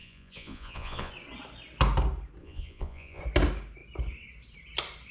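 A few sudden knocks and thumps of things being handled, the loudest three about a second and a half apart, over birds chirping steadily in the background.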